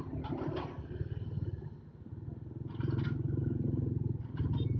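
Komatsu mini excavator's diesel engine running under hydraulic load as the boom and bucket work, growing louder from about three seconds in, with a few short metal clanks. A motorbike passing on the road adds its engine.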